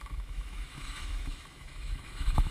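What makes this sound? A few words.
skiing wind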